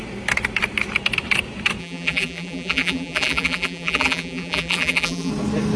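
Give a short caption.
Typing on a computer keyboard.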